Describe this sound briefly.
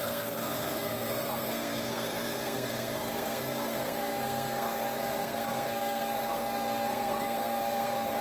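Bestguard 2 HP oil-lubricated piston air compressor running steadily on its first test. The electric motor and pump hum with a steady set of tones as they fill the tank and pressure climbs toward the automatic cut-off.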